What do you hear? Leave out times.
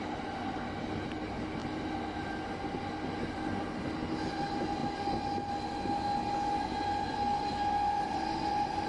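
Electric commuter train running at speed, heard from inside the car: a steady rumble of wheels on rail with a few clicks over the rail joints.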